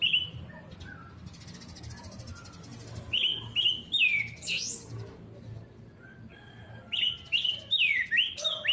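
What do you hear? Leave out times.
Orange-headed thrush singing loud, high, quickly varied phrases in four bursts.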